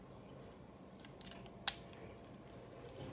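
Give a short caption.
Plastic LEGO pieces clicking and rattling as they are handled and pressed together.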